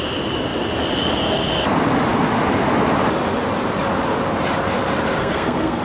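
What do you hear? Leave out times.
Heavy city street traffic: a dense, loud rush of passing vehicles.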